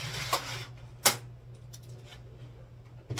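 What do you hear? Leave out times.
Small clicks, knocks and rustling from hands handling things at a window.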